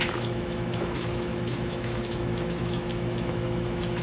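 Young puppies giving short, very high-pitched squeaks several times over a steady low hum.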